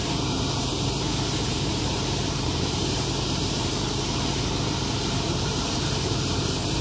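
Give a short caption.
Engine of a self-propelled tracked round-bale wrapper running steadily as the machine turns a bale being wrapped in film: a low, even hum under a constant hiss.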